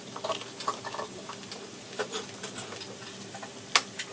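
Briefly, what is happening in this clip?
Greyhound gnawing a raw meaty bone, with irregular cracks and clicks of teeth on bone throughout.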